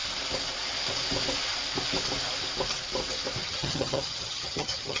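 Freshly added chopped tomatoes and green chillies sizzling in hot oil with fried onions in a kadhai, while a metal slotted spatula stirs them, scraping and clicking against the pan many times.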